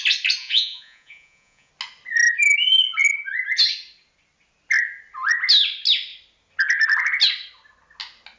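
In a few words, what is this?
songbird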